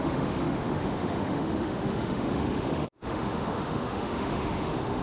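Ocean surf breaking and washing up the beach, a steady rushing wash with wind buffeting the microphone. The sound cuts out for an instant about three seconds in.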